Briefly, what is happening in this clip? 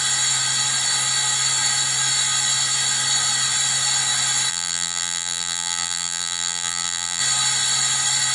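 Nitrogen tank rushing: a steady hissing rush, strongest in the high range, with a low hum beneath it.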